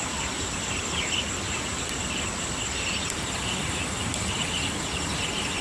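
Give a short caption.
A steady, high-pitched insect chorus drones throughout, with a fine pulsing texture. Scattered short chirps and a few sharp clicks sound over it.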